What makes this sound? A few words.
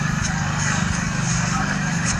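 hum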